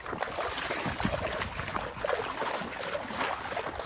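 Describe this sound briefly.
Boots wading and splashing through shallow floodwater, an irregular sloshing of steps from people walking through it.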